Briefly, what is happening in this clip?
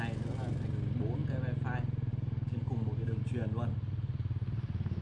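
Motorbike engine running steadily as it is ridden, heard from the rider's seat, with a voice talking over it at times.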